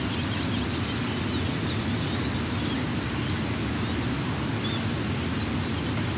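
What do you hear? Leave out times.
Steady rushing hiss of outdoor background noise, with faint, short, high bird chirps scattered through it.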